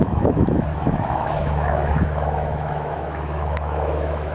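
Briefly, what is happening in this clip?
Light propeller plane's piston engine droning steadily, with wind gusting on the microphone.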